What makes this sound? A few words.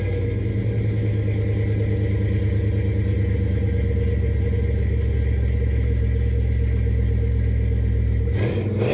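car engine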